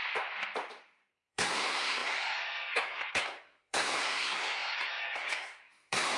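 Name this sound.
rifle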